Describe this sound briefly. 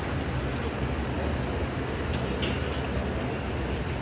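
Military combat boats' engines running steadily close by, a low drone under the wash of wind and water.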